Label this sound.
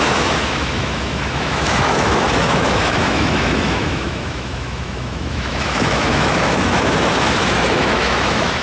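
waves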